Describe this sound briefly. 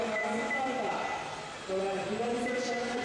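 Electric 1/12-scale RC pan cars racing on an indoor carpet track: a steady mechanical whine, with a high thin tone that comes and goes.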